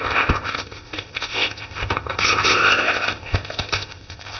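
Light clicks and knocks of a plastic yogurt tub being handled on a stone countertop, fingers picking at its rim, with a short crinkly scrape between about two and three seconds in.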